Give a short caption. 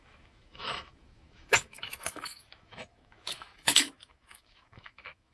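Flint and a hammerstone handled on a leather hide.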